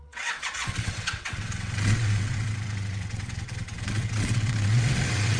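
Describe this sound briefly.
1978 Honda Hawk CB400T II's parallel-twin engine starting from cold.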